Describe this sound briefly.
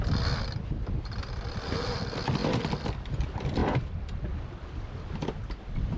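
A rope hauled hand over hand through a sailboat's blocks, running in several bursts with clicking and rattling from the hardware, over a steady low rush of wind and sea.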